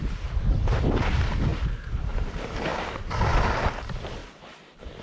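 Wind buffeting the microphone over the hiss and scrape of skis turning on chopped-up snow, the scraping swelling with each turn and easing off briefly near the end.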